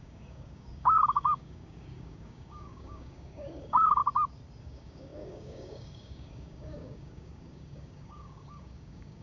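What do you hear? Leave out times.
Zebra dove (perkutut) cooing.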